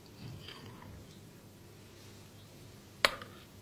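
A metal spoon working tomatoes in glass Kilner jars: faint soft squishing, then one sharp click a little over three seconds in.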